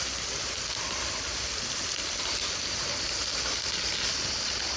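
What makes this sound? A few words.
grilling food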